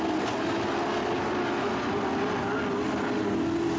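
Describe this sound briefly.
A field of dirt-track pro stock trucks racing around the oval, their engines running hard with a wavering pitch as they go through the turns.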